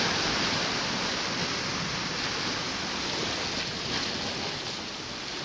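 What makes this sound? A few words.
ocean waves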